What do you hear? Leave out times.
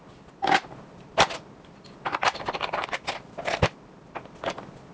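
Small square tiles clicking against each other and the tray as they are slid and pressed into place in a grid: a few single clicks.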